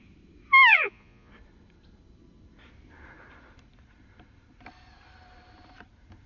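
Elk cow calls: two loud nasal mews about a second apart, each sliding steeply down in pitch. About five seconds in comes a faint, steady, pitched call lasting about a second.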